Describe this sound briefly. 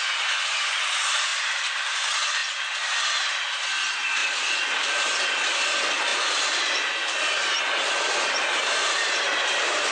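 Passing Canadian Pacific freight train of double-stack container well cars, its steel wheels rolling continuously on the rails, with faint steady high-pitched tones ringing through the noise.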